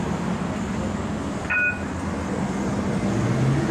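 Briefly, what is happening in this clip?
A C1 Class (Alstom Citadis) electric tram pulls away from the stop.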